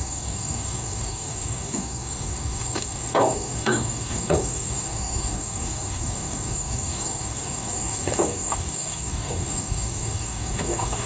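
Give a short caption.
Hydraulic quick-connect couplers on a Kubota L3800's loader hoses being uncoupled, giving a handful of sharp metallic clicks and clacks.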